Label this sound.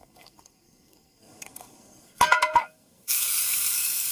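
pouring water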